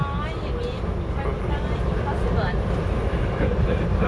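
Steady low rumble of a coach bus at motorway speed, heard from inside the passenger cabin, with voices over it at the start.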